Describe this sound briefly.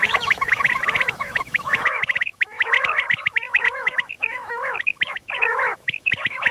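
Common quails calling without pause, a dense chorus of rapid, rattling calls.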